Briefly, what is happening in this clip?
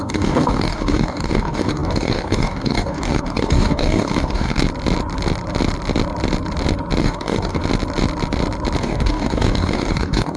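Wind rushing over the microphone of a bicycle-mounted camera while riding, a steady gusting rumble with frequent small rattles and knocks from the bike rolling over the trail surface.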